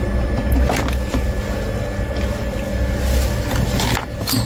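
Hands handling a desktop motherboard, with a few sharp clicks and knocks: one about a second in and several near the end, over a steady low hum.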